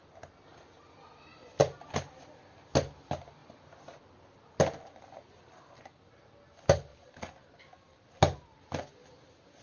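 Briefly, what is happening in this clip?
Silicone push-pop fidget balls being handled and set down on a wooden floor.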